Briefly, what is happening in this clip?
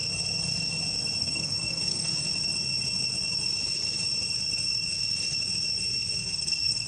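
A steady high-pitched insect drone, as from a chorus of cicadas, held on one unbroken pitch throughout.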